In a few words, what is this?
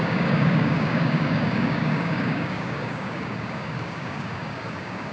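jet engine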